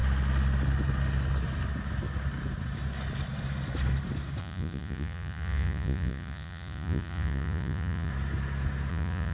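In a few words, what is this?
diesel engine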